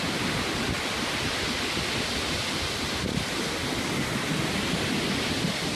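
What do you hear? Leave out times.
Ocean surf breaking and washing up the beach, a steady rushing hiss.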